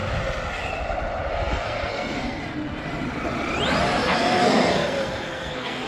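Castle 1717 1650kv sensored brushless motor in an 8S-powered Traxxas X-Maxx RC truck whining through its mod-1 gears as the truck is driven. The whine falls away at the start, then rises sharply about three and a half seconds in under a burst of throttle and drops off again, over a steady noisy rush.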